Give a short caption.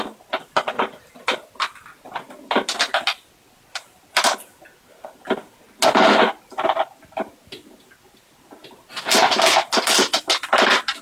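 A puppy nosing and pawing at a plastic treat puzzle feeder, which clatters and rattles in irregular bursts of clicks.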